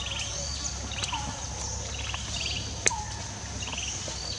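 Forest ambience: a short trilled call repeating about once a second over a steady high drone of insects. A few faint clicks, and one sharper click about three seconds in.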